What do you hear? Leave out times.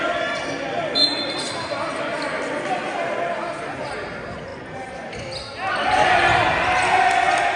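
Basketball game in a gym: indistinct players', coaches' and spectators' voices echoing in the hall, with a basketball dribbling on the hardwood court.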